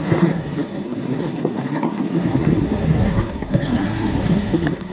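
Wind buffeting the microphone of a camera mounted on a sea kayak, over the wash of the sea. A deeper wind rumble sets in about two seconds in.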